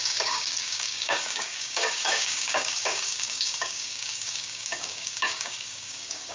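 Oil sizzling in a small non-stick pan as chopped ginger, green chillies and mustard seeds fry, with a flat spatula stirring and scraping through them. A steady hiss runs under a scattering of sharp clicks.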